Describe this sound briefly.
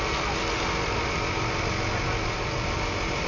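Busy city street ambience: a steady wash of traffic with vehicle engines running, and a faint steady hum underneath.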